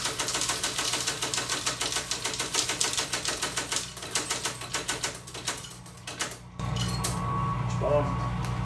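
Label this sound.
coin counter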